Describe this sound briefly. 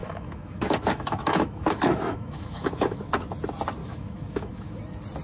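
Plastic food container and plastic bag being handled.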